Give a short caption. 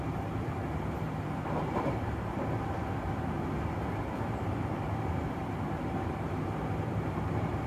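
Kintetsu 6020 series electric train running, heard from inside the front car: a steady rumble of wheels and running gear.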